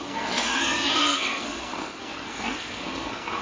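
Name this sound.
pig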